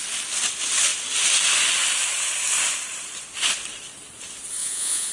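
Dry straw and stalks rustling and crunching as they are tossed and beaten with a long wooden pole, with a few sharp knocks, one louder near the middle. A steady high hiss sets in near the end.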